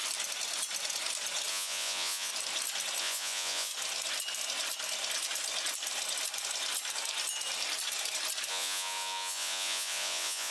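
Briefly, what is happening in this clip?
Automatic incense-stick making machine running steadily: a fast, continuous mechanical clatter that does not change throughout.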